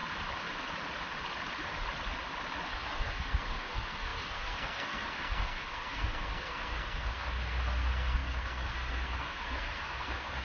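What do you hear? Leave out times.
Stream water flowing and rushing over stones in a steady, even wash.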